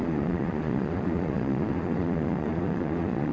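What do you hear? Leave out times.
Diesel railcar running steadily at low speed while shunting, a continuous engine hum with rail noise.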